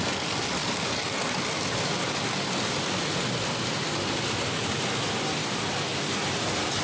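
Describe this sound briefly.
Märklin H0 model trains running on metal M track: a steady rattle of wheels clicking over the rails and points, under a faint hum from the locomotive motors.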